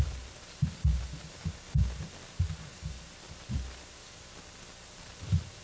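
Low, dull thumps at uneven intervals, about a dozen in all, the loudest a little past one and a half seconds in.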